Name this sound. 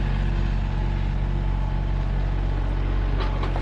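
tractor engine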